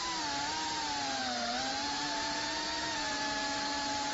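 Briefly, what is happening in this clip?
FPV quadcopter's brushless motors and propellers whining loudly into the onboard camera's microphone.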